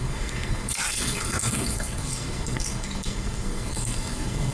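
Water poured from a glass jug through the lid opening into a Thermomix's stainless-steel bowl, trickling and splashing, with a stronger pour about a second in.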